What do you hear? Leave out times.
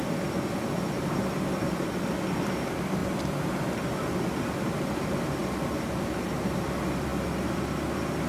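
Freight train cars rolling past at low speed.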